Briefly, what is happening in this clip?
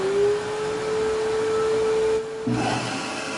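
A sequence of woodworking power tools on a cypress sheath board. A drill press drills with a deep steady hum.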